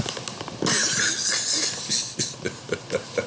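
A man laughing in a run of short, breathy bursts, picking up about a second in.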